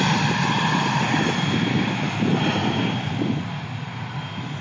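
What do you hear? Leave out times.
Jet aircraft on its takeoff roll passing along the runway.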